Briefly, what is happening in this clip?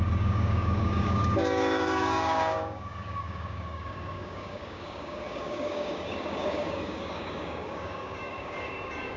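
A grade-crossing bell rings steadily and rapidly as a diesel locomotive leading a BNSF track geometry train rumbles toward the crossing and sounds its air horn for it.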